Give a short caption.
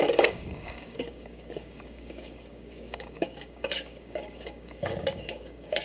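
Scattered light metal clinks and knocks against a stainless steel mixing bowl while thick condensed milk is poured in from a can.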